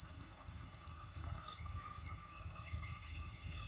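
Steady, loud, high-pitched drone of insects over a small-block V8 idling with a low, pulsing rumble. The engine is held at idle while its carburetor idle mixture screws are adjusted for the highest vacuum.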